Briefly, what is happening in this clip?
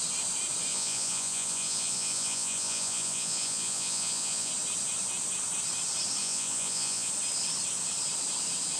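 Summer cicada chorus: a steady, loud, high-pitched drone.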